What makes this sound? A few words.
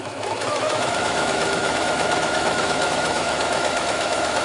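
machine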